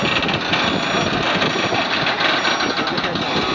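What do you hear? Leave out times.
Heavy-haul truck's diesel engine running steadily under load, with people talking in the background.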